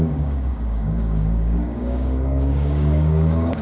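Low engine rumble, like a motor vehicle running, its pitch slowly rising and falling, with a single click near the end.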